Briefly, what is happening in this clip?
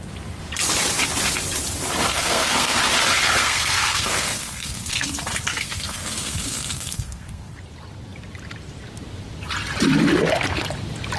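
Water poured from a clay pot splashing into a concrete pool. It comes in four separate pours.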